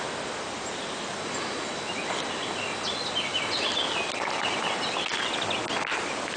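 Outdoor ambience with small birds chirping in a quick run of calls around the middle, then a few sharp ticks and scrapes near the end, the loudest just before it ends.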